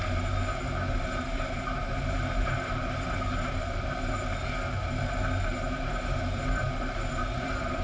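Sawmill machinery running steadily: a continuous mechanical drone with a low hum, from the motors and chain conveyors carrying fence boards across the deck.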